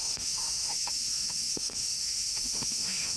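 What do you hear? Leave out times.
A dense, steady chorus of summer cicadas, a loud high-pitched buzz that never lets up. A few light knocks and clicks come through under it.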